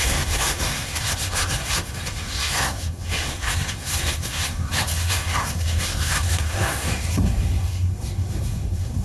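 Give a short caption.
A paper towel rubbing and scrubbing over the oily sump pan around the drain plug: a continuous scratchy wiping.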